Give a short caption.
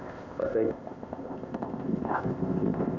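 A group of horses galloping on a dirt street, a rapid clatter of hoofbeats.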